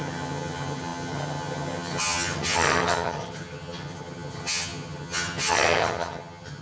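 Power hammer striking a handled top tool laid on a red-hot steel bar, in several short bursts of blows. Under them a steady hum stops suddenly about two seconds in.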